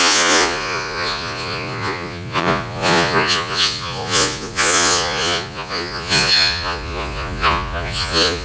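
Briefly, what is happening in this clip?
Eating utensils repeatedly clinking and tapping against dishes during a meal of noodles and meat.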